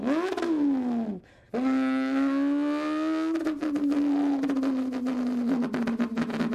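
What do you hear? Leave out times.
A man imitating a car engine with his mouth: a run of throttle snaps, the pitch swooping up and down several times.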